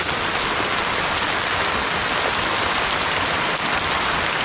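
Heavy rain mixed with small hailstones falling on wet stone flagstones: a steady hiss with scattered faint ticks.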